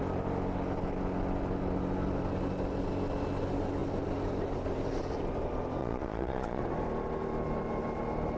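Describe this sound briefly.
Go-kart engine running hard, heard close up from the driver's seat. Its pitch rises and falls slowly as the throttle is worked through the corners.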